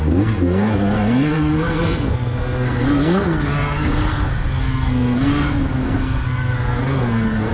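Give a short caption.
KTM 150 XC-W's single-cylinder two-stroke engine under way, revving up and down constantly as the throttle is worked and gears change on rough trail.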